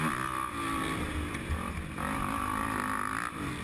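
Sport quad (ATV) engine revving hard, heard from on board, its pitch climbing and dropping twice as the rider accelerates and backs off on a dirt track.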